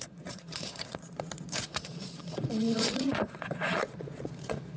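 Handling noise from a camera being moved and fumbled with: rustling and scraping with a string of sharp clicks and knocks. A short pitched sound comes about three seconds in.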